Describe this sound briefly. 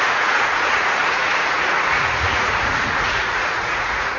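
Concert-hall audience applauding steadily.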